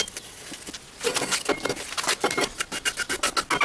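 Small metallic clicks and rattles from the steel rollers and gears of a homemade ring roller as it is handled: one sharp click at the start, then a dense run of light knocks from about a second in, loudest near the end.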